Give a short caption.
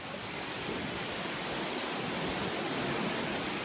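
Sea surf: a wave breaks against a beached outrigger boat and washes up the sand.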